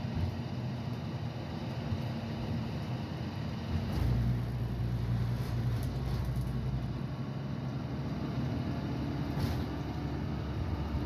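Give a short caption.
Interior of a 2015 Gillig Advantage 29 ft low-floor transit bus on the move: its Cummins ISL9 diesel engine running under steady road and tyre noise.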